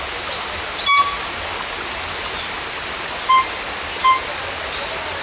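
Violin playing three short high notes at the same pitch, one about a second in and a pair close together later, imitating the pygmy wren babbler's call.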